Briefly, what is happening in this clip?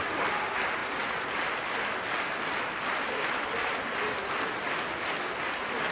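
Large theatre audience applauding, clapping together in a steady rhythm.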